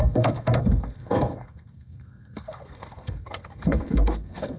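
Handling noise of speckled trout being unhooked on a fishing boat: a flurry of knocks and rattling clicks in the first second and a half, then a few heavy thumps about four seconds in.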